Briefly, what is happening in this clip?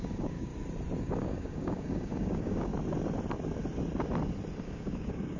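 Wind buffeting the microphone over steady road and engine noise while riding a scooter in traffic.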